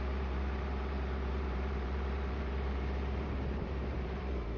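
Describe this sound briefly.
Truck engine idling steadily up close.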